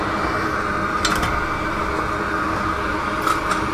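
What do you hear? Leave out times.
Steady whir of an electric fan running.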